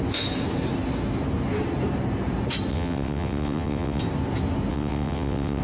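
Steady outdoor city noise high above the street, a broad hiss with a low traffic rumble and a faint steady hum. Two sharp clicks sound, about half a second in and again near three seconds.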